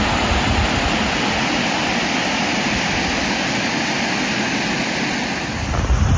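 Steady rushing of water, with wind buffeting the microphone at the start and again from about five and a half seconds in.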